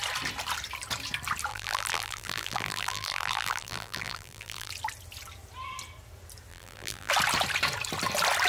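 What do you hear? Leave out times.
Water splashing and pouring in two spells.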